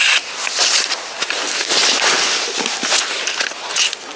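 Handling noise as the camera is picked up and swung around: rustling of rain-suit fabric with scattered knocks and clicks. The sharpest knocks come about two seconds in and again about three seconds in.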